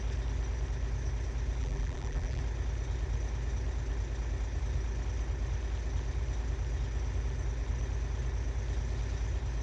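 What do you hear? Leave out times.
Diesel engine of a Volvo A25G articulated hauler idling steadily, heard from inside the cab as a constant low hum.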